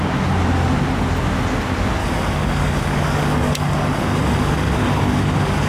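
Steady low motor hum and rumble, with one sharp click about three and a half seconds in.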